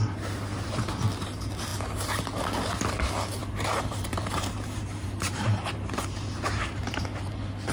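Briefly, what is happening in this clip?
Soft, irregular rustling and scratching of a kitten's paws on a bedsheet as it pounces on a plastic cable tie dragged across the fabric, over a steady low hum.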